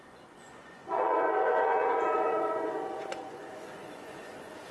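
Air horn of an approaching NJ Transit train led by ALP45-DP locomotive 4531: one long blast with several notes sounding together, starting about a second in and fading out after about two seconds.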